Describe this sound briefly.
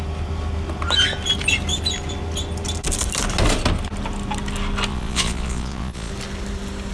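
Drink vending machine running.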